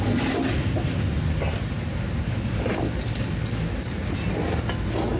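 A steady low machine rumble, with a sharp knock about half a second in and another about three seconds in, as a mud-caked suspension part is worked by hand under the vehicle.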